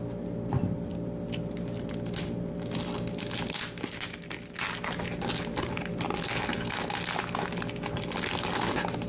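A 1993 Fleer football trading card pack being torn open, its wrapper crinkling under the fingers. A few light clicks come first, then dense crinkling from about halfway through.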